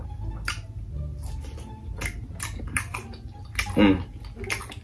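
A person chewing breaded chicken nuggets close to the microphone: irregular wet mouth clicks and smacks, with a short closed-mouth "mm" about four seconds in.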